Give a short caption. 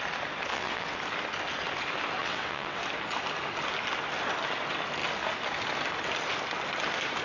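Ice hockey practice on a rink: a steady hiss of skate blades scraping and carving the ice, with many sharp clacks of sticks and pucks.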